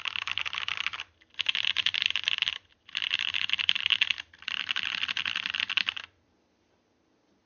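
Fast typing on a 60% mechanical keyboard with lubed and filmed Pewter light-tactile switches, an aluminium plate in a top-mount case with cotton under the PCB, and GMK keycaps. Four quick runs of keystrokes with short pauses between them, stopping about six seconds in.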